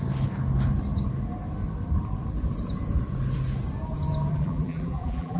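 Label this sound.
bird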